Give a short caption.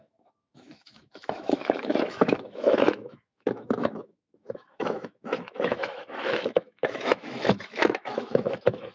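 Irregular bursts of scraping, rustling noise, consistent with a phone or camera being handled and rubbed close to its microphone while it is moved about at a window. The bursts come and go for most of the stretch, with short silent gaps between them.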